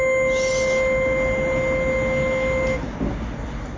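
A held piano chord ringing on in even octave-spaced tones, fading slowly and cut off about three seconds in when it is damped.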